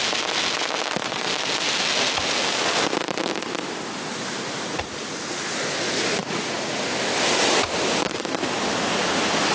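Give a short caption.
Aerial fireworks shells bursting in a continual series of sharp bangs, often several close together, over a steady rushing noise.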